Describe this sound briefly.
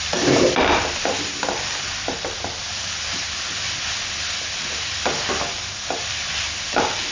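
Spaghetti noodles and shredded vegetables sizzling in a wok while a spatula tosses and scrapes through them, with scattered knocks of the spatula against the pan.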